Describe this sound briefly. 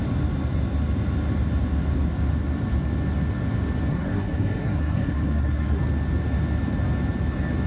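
Boeing 737-900 cabin noise: a steady low rumble and rush of the CFM56 jet engines and airflow.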